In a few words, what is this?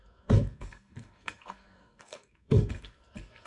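plastic bottle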